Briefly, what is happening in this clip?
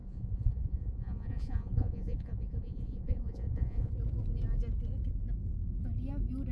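Steady low rumble of a car driving, heard from inside the cabin.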